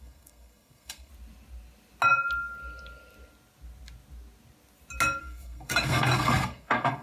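Ribbed glass mixing bowl struck twice by the spatula, about two and five seconds in, each a sharp clink that rings on briefly. It is followed by about a second of scraping as melted butter is stirred round the bowl.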